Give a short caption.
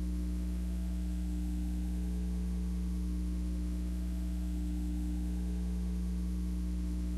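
Steady low electrical hum with faint hiss, unchanging throughout and with no other sound.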